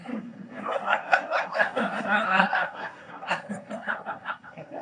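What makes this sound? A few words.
audience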